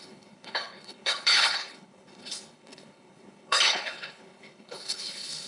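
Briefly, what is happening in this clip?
Dishes and cutlery clinking in a few separate knocks.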